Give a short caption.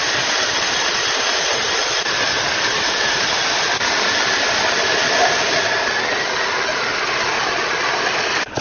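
Band sawmill machinery running steadily.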